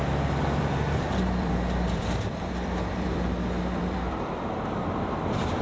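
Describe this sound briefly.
Steady engine and road noise heard from inside a moving road vehicle.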